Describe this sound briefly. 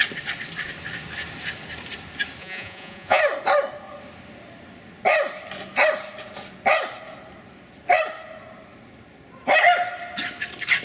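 Jack Russell Terrier barking over and over while running.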